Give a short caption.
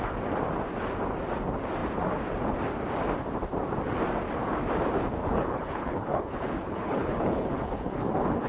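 Steady rushing wind noise buffeting the microphone of a mast-top camera on a windsurfer under sail, mixed with the hiss of the board and spray cutting through the water.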